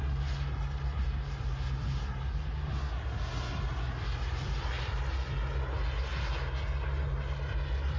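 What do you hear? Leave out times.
JetCat P300 Pro turbine of a large RC model jet running in flight. Its hissing whine swells and fades several times, sweeping up and down in pitch as the jet passes back and forth overhead.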